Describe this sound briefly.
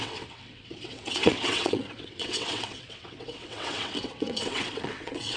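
Cauliflower florets and vegetable pieces being mixed by hand in a metal pot: irregular knocks and clinks of pieces and fingers against the pot wall, with soft rustling and squishing between them.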